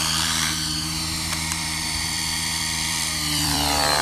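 Align T-Rex radio-controlled helicopter flying overhead: a steady whine of its rotors and drivetrain, its pitch dipping lower about three seconds in.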